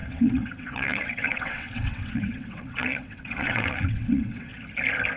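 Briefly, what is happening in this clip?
Single-blade canoe paddle stroking through lake water.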